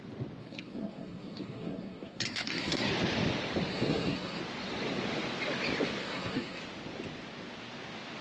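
Wind buffeting the microphone over a choppy canal, a steady rushing noise. It jumps louder with a few sharp clicks about two and a half seconds in and eases off over the last few seconds.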